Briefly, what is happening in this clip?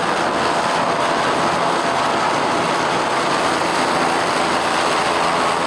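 Christy 463 PC hovercraft running across the water: its thrust and lift engines and caged thrust propeller make a steady loud drone, with the pitch shifting now and then.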